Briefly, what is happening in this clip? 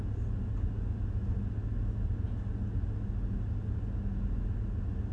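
Steady low machinery hum of a ship's engine room, even throughout with no distinct knocks or clicks.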